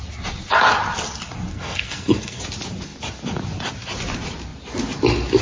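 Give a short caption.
A pig grunting and snuffling quietly now and then, with a few short sounds.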